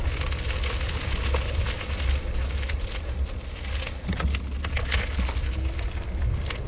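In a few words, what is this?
wind noise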